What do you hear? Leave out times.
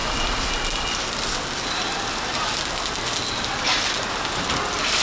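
Sorghum pancakes (susubukkumi) sizzling in oil on a flat steel griddle, a steady crackling hiss.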